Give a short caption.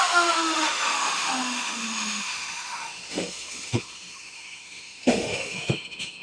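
Handheld angle grinder running against steel with a steady hiss. Its motor pitch rises, sags and picks up again.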